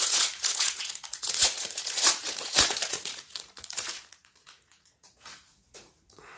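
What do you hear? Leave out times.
Foil wrapper of an Upper Deck CHL Hockey trading-card pack crinkling loudly as it is torn open by hand and peeled off the stack of cards.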